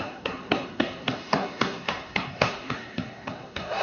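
Hand tapping lightly and rhythmically on the side of the ribcage through a shirt, about three to four taps a second, at the EFT under-arm tapping point. Near the end a long breath is blown out through pursed lips.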